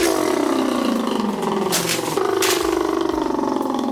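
A single loud, drawn-out, rough-edged yell that slides slowly down in pitch and holds without a break, with two short sharp smacks about two seconds in.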